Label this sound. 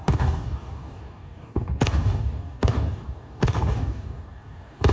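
fireworks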